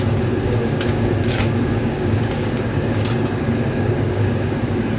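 Steady hum of a kitchen appliance fan running, with a few faint clicks of serving utensils.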